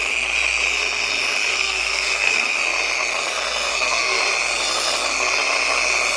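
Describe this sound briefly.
Random orbital polisher running on the fender's paint for a final polishing pass.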